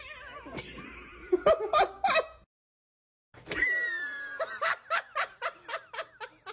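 People laughing in quick bursts. The laughter breaks off for about a second near the middle, then starts again as rapid, repeated laughing.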